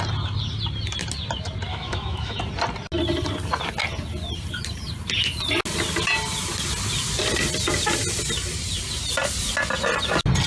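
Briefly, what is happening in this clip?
Chickens chirping and clucking, with scattered light clicks.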